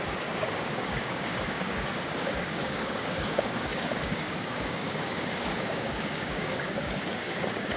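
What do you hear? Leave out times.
Mountain river babbling over smooth bedrock ledges in small rapids: a steady rush of water with little splashes.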